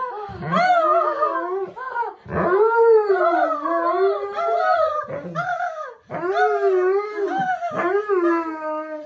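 Alaskan malamute howling and "talking": about six long, wavering calls in a row, each sliding up and down in pitch with short breaks between. It is the dog's vocal reaction to being kissed.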